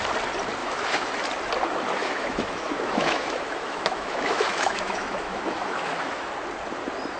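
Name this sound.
stream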